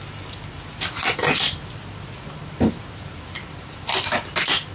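Tarot cards being drawn from the deck and laid down on the table. There are two short flurries of crisp card snaps and slides, about a second in and about four seconds in, with one soft tap between them.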